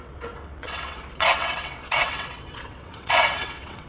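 Spatula stirring seeds as they dry-roast in a pan: four short scraping strokes, roughly one a second, over a faint steady hum.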